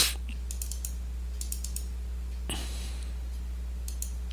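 Computer mouse clicking in small clusters of light clicks, over a steady low electrical hum. A short hiss right at the start is the loudest sound.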